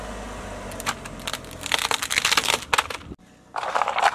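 A car tyre crushing a plastic computer keyboard: after a steady low rumble, a dense run of cracking and snapping as the keys and case break. It breaks off abruptly, and near the end comes a short burst of crunching as disposable cups are flattened under the tyre.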